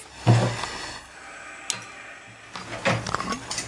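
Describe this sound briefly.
Home-built OO gauge live steam locomotive being steamed up: small metal clinks and knocks, with hissing and water-like gurgling.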